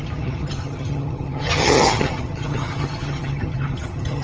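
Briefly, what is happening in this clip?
A man slurping instant cup ramen noodles with chopsticks.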